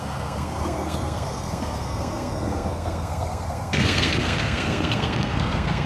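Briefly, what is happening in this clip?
Motor vehicle engines and traffic.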